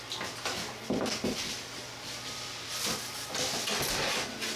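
A sheet of plywood subfloor knocking and scraping against the wooden floor joists as it is worked down into place, with the heaviest thump about half a second in.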